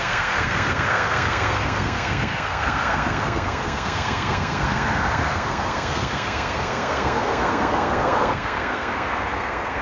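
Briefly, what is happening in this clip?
Airbus A380 jet engines running loudly as the airliner rolls out after landing, with a pulsing whine over a low rumble and wind buffeting the microphone.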